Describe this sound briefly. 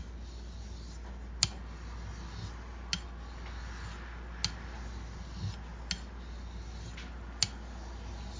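Greaves wedge straight razor being honed on a 1.5K whetstone: a soft scraping rasp of the blade stroking across the stone.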